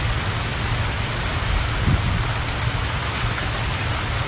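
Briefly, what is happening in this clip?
Heavy rain falling steadily on a pond and a thatched roof, an even hiss with a continuous low rumble of distant thunder underneath that swells now and then.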